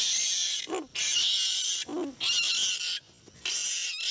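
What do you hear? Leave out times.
Large flying foxes (kalong) calling: harsh, shrill screeches and squabbling chatter in quick, irregular bursts.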